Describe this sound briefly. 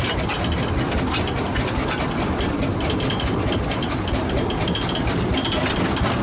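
The 1924 narrow-gauge steam locomotive Wee Georgie Wood running along the line, heard on board just behind it: steady steam hiss over a continuous clatter of wheels and rolling stock.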